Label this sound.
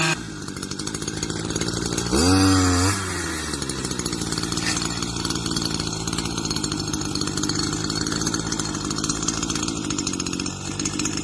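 brush cutter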